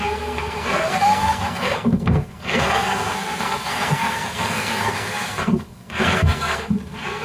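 Servocity HD planetary gear motors (12 V, 128 RPM, run here at 15 V) driving a plywood-box robot: a gearbox whine that rises in pitch as each move gets going. The drive stops twice, with a sharp clunk around each stop.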